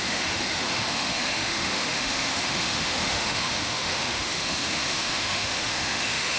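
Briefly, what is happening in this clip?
Boeing 777 twin-engine jet airliner taxiing and turning onto the runway, its jet engines running at low taxi power as a steady whine and rush.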